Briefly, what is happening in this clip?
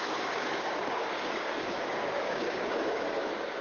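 Passenger train hauled by a ChS2K DC electric locomotive passing close by: a loud, steady rush of coach wheels running on the rails.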